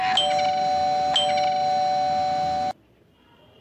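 Electric doorbell ringing while its wall switch is held down, a steady tone with two sharp accents that lasts nearly three seconds and then cuts off suddenly.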